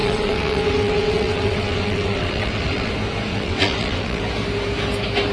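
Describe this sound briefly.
Asphalt paver running steadily at a road-paving job, a continuous engine hum with a constant tone.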